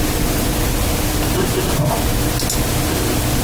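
A few short, sharp clicks of a computer being worked by hand: one at the start, a quick pair a little under two and a half seconds in, and another near the end. A faint steady hum runs underneath.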